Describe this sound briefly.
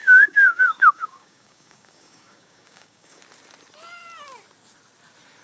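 Alaskan Malamute puppy whining and yowling in bouts of high, wavering cries.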